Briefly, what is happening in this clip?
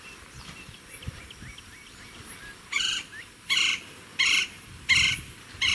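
Black-tailed prairie dog barking.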